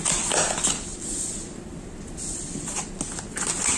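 Tarot and oracle cards being handled: short crisp card clicks and slaps, a cluster in the first second and another near the end, with a quiet stretch between.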